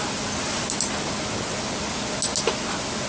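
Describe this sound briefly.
Computer mouse button clicks: a handful of short, faint clicks, several in quick pairs, scattered over near-silent room tone.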